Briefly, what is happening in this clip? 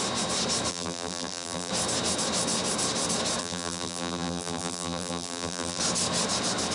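Oil-soaked cloth rag rubbing back and forth over the painted cast-iron arm of a Singer Model 66 sewing machine in quick, continuous wiping strokes, cleaning off old oil and caked dirt.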